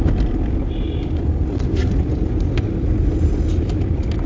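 Car cabin noise while driving: a steady low rumble of road and engine, with a few faint clicks.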